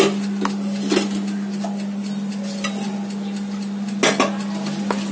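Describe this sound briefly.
A plastic spoon knocking against a mixing bowl and foil-lined moulds as thick chocolate batter is spooned into them. Several sharp clicks come.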